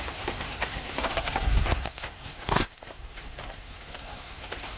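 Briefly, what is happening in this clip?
Irregular small metallic clicks and taps from a Bajaj Pulsar's front brake caliper as new brake pads and their retaining pin are fitted by hand, with a few dull knocks among them.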